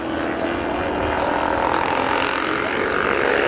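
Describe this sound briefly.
Road-racing motorcycle engines running hard on track, several bikes at once, their pitch rising and falling as they accelerate and back off.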